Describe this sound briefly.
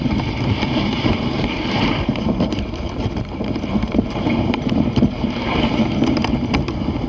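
Dog sled moving through deep fresh snow: a steady shushing of the runners and the dogs' feet in the snow, with a few sharp clicks and knocks.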